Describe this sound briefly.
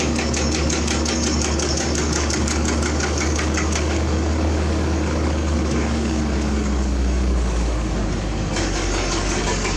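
Diesel truck engine running steadily under way, heard from inside the cab as a deep drone.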